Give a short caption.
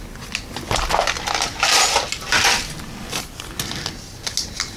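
Rummaging through a clear plastic parts box: irregular clicks, taps and crinkling of plastic.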